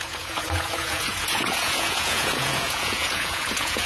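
Dry sand and soil scraping and trickling as a hand digs into a hole in a sandy bank, with one sharp knock about a second in.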